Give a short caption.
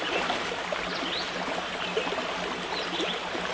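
Running stream water flowing steadily, with small songbirds chirping over it. The birds sing several bouts of rapid, evenly repeated high chirps.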